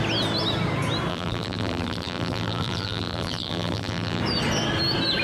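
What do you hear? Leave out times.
Birds chirping: many short, high calls that sweep up and down, overlapping one another.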